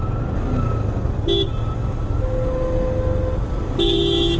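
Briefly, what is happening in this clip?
Busy city road traffic heard from a moving motorcycle: steady engine and road noise.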